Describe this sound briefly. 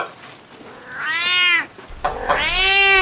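A domestic hen clucking and calling.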